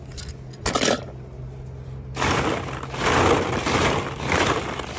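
Crunching and scraping handling noise of rummaging through the play area to find the next toy car, starting about two and a half seconds in and rising and falling in loudness, with a single sharp click about a second in.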